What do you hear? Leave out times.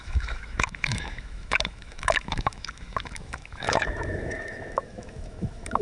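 Seawater sloshing and splashing around a camera held at the surface as it dips in and out of small waves: irregular slaps and gurgles.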